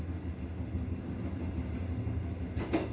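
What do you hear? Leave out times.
Passenger train running at speed, heard from the rear of the train.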